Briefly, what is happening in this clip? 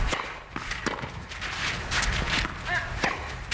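A long tennis rally: racket strings striking the ball again and again at irregular intervals, with short voiced grunts on some shots.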